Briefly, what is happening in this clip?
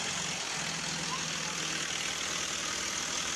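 Diesel tractor engine running steadily close by, a low even chug.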